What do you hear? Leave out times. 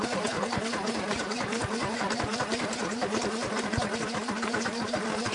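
Moulinex immersion (stick) blender running steadily in a tub of half-frozen caramel ice cream. Its motor hum wavers slightly in pitch as the blade churns through the thick mixture, beating it smooth and creamy.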